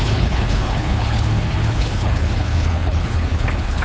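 A motor vehicle's engine running close by: a steady low rumble, with a few faint clicks over it.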